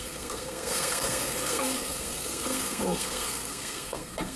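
Crushed tomatoes poured into a hot pot of oil, onions and meat, hissing faintly, with the hiss rising about a second in and then fading. A wooden spoon stirs and knocks against the stainless steel pot several times near the end.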